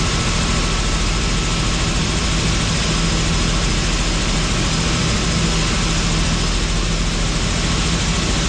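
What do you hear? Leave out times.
Helicopter in flight: steady rotor and engine noise, with a faint high whine held through it.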